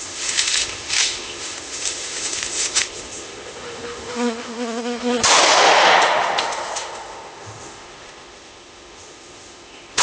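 Two shots from a Taurus G2C pistol about five seconds apart, each a sharp crack followed by an echo that dies away over a couple of seconds. Before the first shot there are a few small clicks as the pistol is handled and a bee buzzing close by.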